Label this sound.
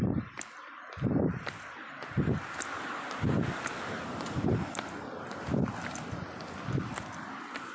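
traffic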